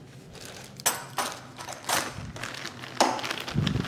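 Handling of a small plastic bag of projector-mount screws and parts: a few light clicks and taps with soft rustling, and a dull thump near the end.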